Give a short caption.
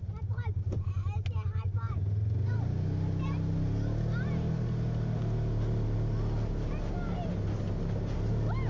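Polaris RZR side-by-side engine running as it drives up a rough, snowy dirt trail.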